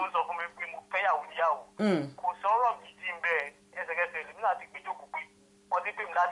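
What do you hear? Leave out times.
Speech: a voice talking over a telephone line, with a steady low hum underneath.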